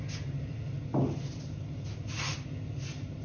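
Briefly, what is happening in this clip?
Tableware being handled and set down on a cloth-covered table.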